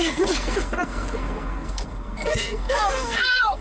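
Women laughing in short bursts, ending in a high-pitched squeal about three and a half seconds in.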